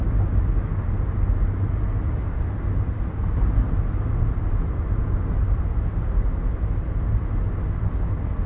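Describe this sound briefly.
Car driving along: a steady low rumble of engine and road noise.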